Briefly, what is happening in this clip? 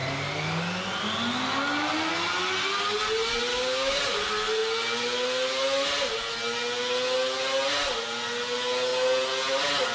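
Kawasaki Ninja ZX-25R's 249 cc inline-four running flat out on a chassis dynamometer: it revs up steeply from low revs.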